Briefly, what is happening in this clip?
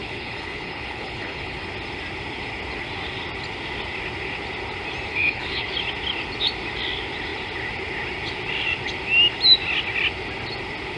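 Steady outdoor bush ambience with a constant hiss.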